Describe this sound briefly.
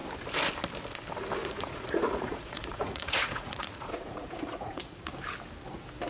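A pot of soup simmering and bubbling as handfuls of water spinach are dropped in and pushed under, with scattered sharp clicks and knocks throughout.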